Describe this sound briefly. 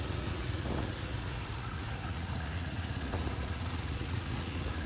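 Quad bike engine running under way on a dirt trail, its revs rising and falling.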